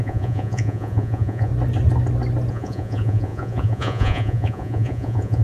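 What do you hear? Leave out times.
Aquarium pump running with a steady low hum, water trickling and bubbling over it with scattered small ticks.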